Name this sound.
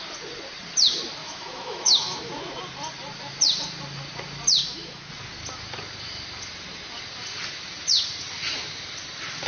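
bird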